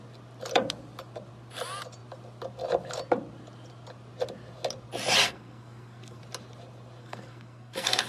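Cordless drill with a twist bit boring through the truck flatbed, enlarging a pilot hole. Scattered light clicks and a few short bursts come first, then the drill runs loudly under load starting about eight seconds in.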